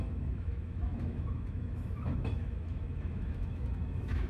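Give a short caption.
Shinano Railway 115 series electric train running, heard from the cab.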